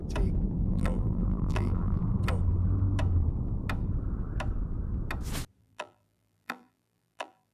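A clock ticking evenly, about three ticks every two seconds, over a loud low rumble of an explosion. The rumble cuts off suddenly about five seconds in, leaving the ticks alone.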